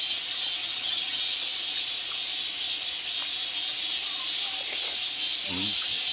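Cicadas singing in a steady, high-pitched summer chorus.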